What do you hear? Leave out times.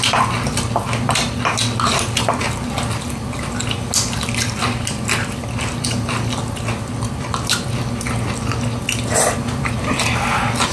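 Close-up eating sounds: chewing and biting of mixed bibimbap.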